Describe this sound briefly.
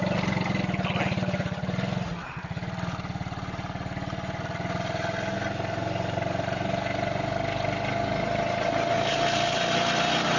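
Motorcycle taxi's small engine running steadily while under way.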